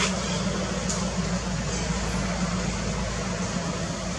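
Steady low rumble and hiss of outdoor background noise, with a couple of faint short clicks about half a second and a second in.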